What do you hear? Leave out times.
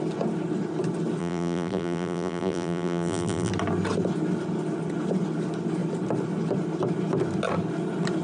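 Hands patting and pressing a raw slab of pork belly on a wooden cutting board: scattered soft taps and slaps.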